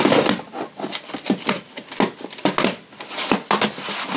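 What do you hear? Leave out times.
VHS tape cases, a plastic clamshell and cardboard sleeves, being picked up and turned over by hand.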